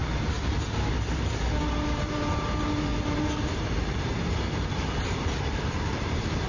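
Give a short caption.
Covered freight wagons rolling past at close range: a steady rumble of steel wheels on rail with rapid clicks from the wheels and rail joints.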